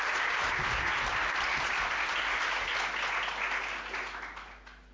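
Audience applauding at the end of a talk, a dense patter of many hands that fades away over the last second or so.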